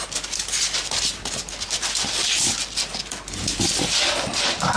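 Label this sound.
dog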